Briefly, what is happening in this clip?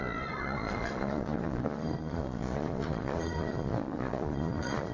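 Steam train running on its track with a steady loud rumble.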